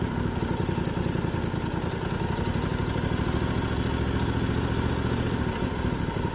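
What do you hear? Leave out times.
BMW F900R's parallel-twin engine and exhaust running at low revs on the move.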